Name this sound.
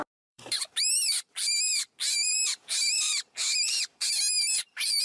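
rabbit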